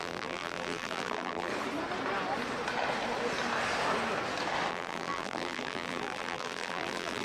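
Ice hockey play: skate blades scraping and hissing on the ice, with scattered clacks of sticks and puck and indistinct shouting from players.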